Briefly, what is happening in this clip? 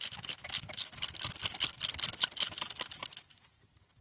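Ratchet wrench clicking in quick runs on a socket and extension while working a spark plug loose.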